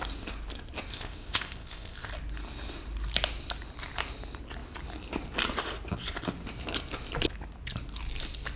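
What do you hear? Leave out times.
A person biting into and chewing a barbecue-sauced, sesame-seeded chicken wing: repeated crunches and chewing sounds.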